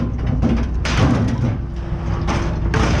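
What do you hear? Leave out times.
Scrap yard din.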